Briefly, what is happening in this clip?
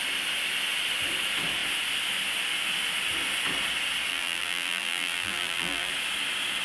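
Steam locomotive hissing steadily, a continuous rush of escaping steam that holds an even level throughout.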